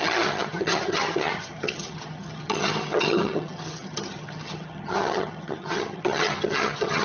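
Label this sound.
straightedge scraping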